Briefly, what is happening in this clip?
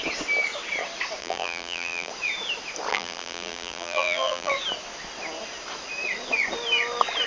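Farmyard birds calling: chickens clucking among many short chirps.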